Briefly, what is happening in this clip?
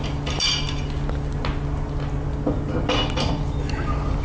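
Lug nuts being spun off wheel studs by hand with a four-way cross lug wrench: light metal clinks of socket and nuts.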